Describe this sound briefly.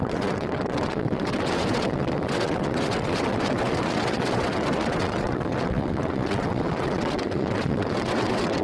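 Loud, steady wind noise on the microphone over waves breaking on a sandy beach in a storm.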